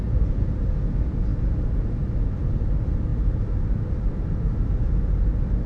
Berlin Bürknerstr., backyard window - Hinterhof / backyard ambience
23:31 Berlin Bürknerstr., backyard window
(remote microphone: AOM5024HDR | RasPi Zero /w IQAudio Zero | 4G modem
Berlin, Germany